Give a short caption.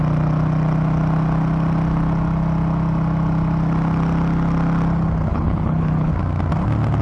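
KTM 790 Duke's parallel-twin engine through its stock exhaust, riding at steady revs.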